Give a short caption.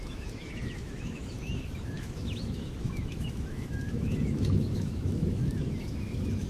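Many birds chirping and trilling over a steady hiss of rain.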